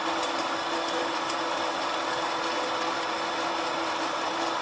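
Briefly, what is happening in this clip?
Electric-motor-driven flat die feed pellet mill running steadily. It makes a constant whir with a steady hum, and there are a few faint ticks.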